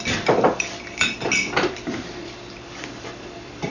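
A spoon clinking against a coffee cup as the coffee is stirred: a quick run of light clinks in the first two seconds, then one more near the end.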